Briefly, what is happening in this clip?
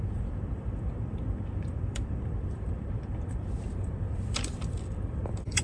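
Steady low rumble of a car's cabin, with a few faint clicks scattered through it.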